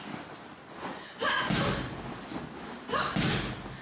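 Boxing-glove punches landing on a fighter: three hard smacks, two close together about one and a half seconds in and a third a little past three seconds.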